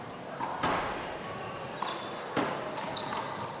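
A wallball rally: the small rubber ball is smacked by hand and rebounds off the wall and the wooden floor, about four sharp hits spread unevenly over the few seconds. Each hit echoes in a large hall.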